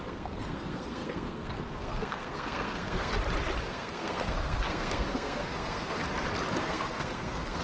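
Shallow seawater lapping and trickling around rocks, with wind rumbling on the microphone.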